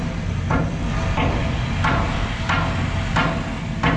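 Steady, evenly spaced hammer blows, about three every two seconds, over a continuous low machine hum.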